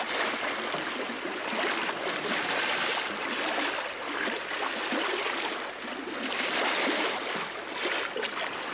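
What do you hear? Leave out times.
Bow wave of the three-masted sail training schooner STS Malcolm Miller under way in light wind, heard from the lee quarter.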